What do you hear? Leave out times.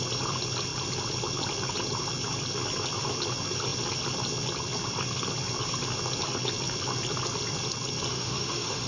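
Small electric circulation pump running steadily, with water flowing from a tube and splashing into a small tank. A steady high whine runs over the water noise.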